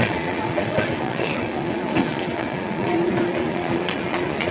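Indian Railways passenger coaches rolling past close alongside: a steady rumble of steel wheels on the rails, with irregular sharp clicks as the wheels cross rail joints.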